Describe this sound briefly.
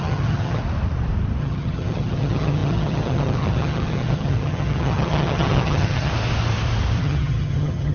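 Small waves breaking and washing up a sandy beach.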